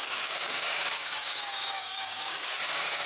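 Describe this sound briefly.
Angle grinder running a Scotch-Brite disc against the face of a hardened steel hammer head, a steady high whine over an abrasive hiss, taking off the heat-treat colouring. The whine dips slightly a few times as the disc is pressed to the steel.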